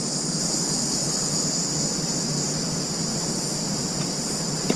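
Cicadas droning: a steady, high-pitched buzz that holds an even level.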